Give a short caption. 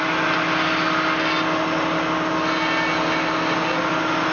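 Electric straight grinder running steadily with a rotary burr cutting into marble: a constant motor whine over a gritty grinding hiss.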